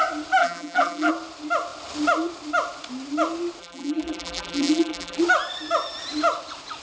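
Gibbons singing: a long run of short hoots, about two a second, each sliding down in pitch. Near five and a half seconds in, higher whoops that rise in pitch join in over them.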